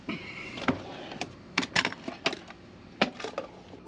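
A run of short, sharp clicks and knocks from things being handled and set down, with a man clearing his throat about a second in.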